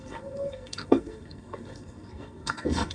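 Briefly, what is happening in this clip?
Close-miked eating sounds of two people eating rice, pork and greens by hand: soft chewing and mouth sounds with scattered sharp clicks, and a few louder short smacks or clinks.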